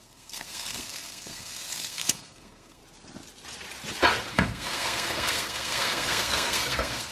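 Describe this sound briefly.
Dry leafy branches and twigs rustling and crackling in bursts as they are snapped off, handled and piled onto a stove, with sharp snaps of twigs among them.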